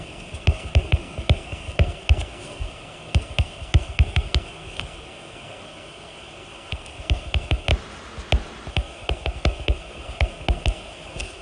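Stylus tip tapping and sliding on a tablet screen as letters are handwritten: a run of sharp little clicks, with a pause of about two seconds in the middle.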